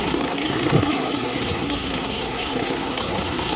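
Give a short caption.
Oreck orbital floor machine running steadily with a low hum, its pad scrubbing carpet during very-low-moisture cleaning.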